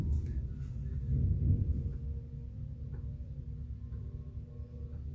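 Low, uneven rumble with a faint steady hum, and a few faint ticks: background room noise.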